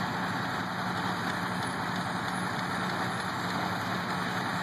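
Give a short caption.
Crawler crane's diesel engine running steadily at constant speed: a low hum under a broad mechanical noise.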